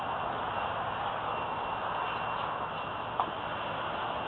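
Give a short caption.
Rocks thrown at a plastic sign, giving several sharp knocks scattered over a steady background hiss.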